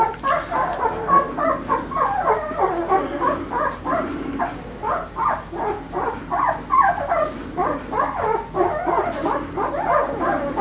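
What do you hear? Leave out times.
Young puppy, about two weeks old, whimpering and squeaking without pause in short cries that waver up and down in pitch.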